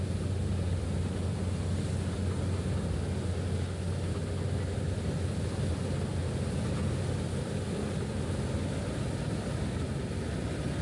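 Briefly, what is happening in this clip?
Claas Lexion 8900 combine harvester running steadily while harvesting rapeseed: a dense, even machinery drone with a steady low engine hum.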